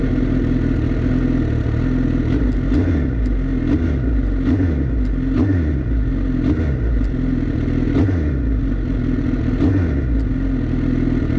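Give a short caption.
Motorcycle engine running while being ridden.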